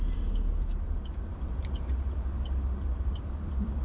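Steady low rumble of a car heard from inside the cabin, with its engine idling. A few faint light clicks are scattered through it as sunglasses are unfolded and put on.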